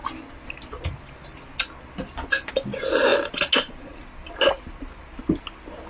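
Drinking buko juice from a glass: wet gulps, sips and mouth clicks, with a longer slurp about two and a half seconds in as strips of young coconut meat are sucked in.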